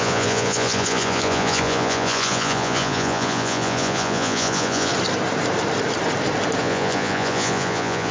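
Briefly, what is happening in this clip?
Guinea pig chewing fresh grass: a fast run of small clicks from its teeth.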